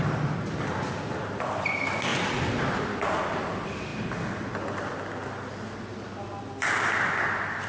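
Table tennis ball clicking and pinging as it bounces on the table and off the bats, a few scattered hits, over the murmur of spectators. The background noise grows louder about six and a half seconds in.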